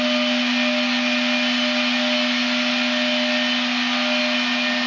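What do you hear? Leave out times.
A 200-litre vacuum homogenizer emulsifier mixer running with water, its motors giving a steady hum with a strong even tone over a hiss.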